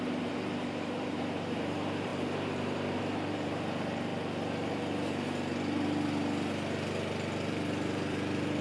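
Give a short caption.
A Honda self-propelled walk-behind lawn mower's engine running steadily under load.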